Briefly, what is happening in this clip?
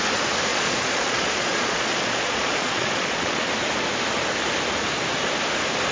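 Small mountain waterfall and its rocky creek rushing steadily: an even, unbroken sound of falling and tumbling water.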